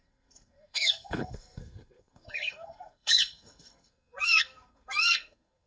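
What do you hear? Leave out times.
Yellow Indian ringneck parakeet giving short, harsh calls, repeated in quick runs of two to four with pauses between runs. A few low knocks come between them.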